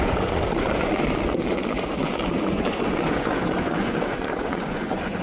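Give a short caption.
2021 Polygon Siskiu N7 mountain bike being ridden on a dirt trail.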